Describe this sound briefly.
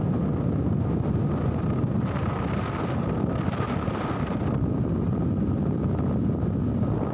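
Wind buffeting the microphone of a phone carried on a moving motorbike, over the bike's engine and tyre noise on the road, with a steady thin whine underneath and a few brief stronger gusts.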